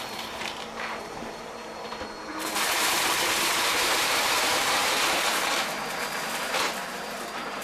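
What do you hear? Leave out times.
Bissell upright bagless vacuum cleaner running over a mat strewn with coins and plastic pieces, its steady motor whine broken by loud clattering rattles as pieces are sucked up.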